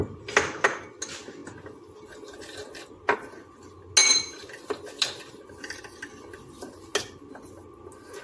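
Metal spoon stirring za'atar and olive oil in a ceramic bowl, clinking and scraping against the bowl at irregular strokes. One clink about halfway through rings out briefly.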